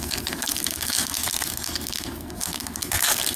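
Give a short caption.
Foil trading-card pack being torn open and its wrapper crinkled by hand.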